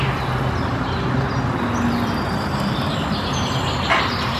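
Diesel engine of a JCB telescopic wheel loader running steadily as its boom raises a pair of pallet forks, with birds chirping and a single knock about four seconds in.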